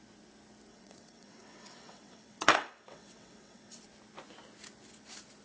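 A pocket knife's blade is worked into a knot in nylon rope: quiet rubbing and handling, then one sharp scrape about two and a half seconds in, followed by light scattered clicks and taps. A faint steady hum runs underneath.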